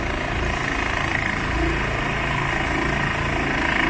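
Distant helicopter hovering, a steady rotor drone with a fast low chop.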